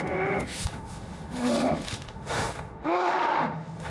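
Men grunting, groaning and yelling in a fight, with several short sharp knocks between the cries. The loudest yell comes just after three seconds.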